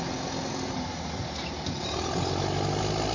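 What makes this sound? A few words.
log loader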